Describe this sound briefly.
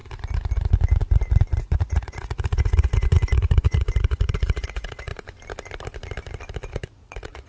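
Rapid, continuous fingertip and fingernail tapping on a small glass container, layered into a dense patter.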